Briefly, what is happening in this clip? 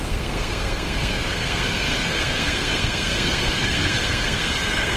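Steady wind and sea noise on the microphone.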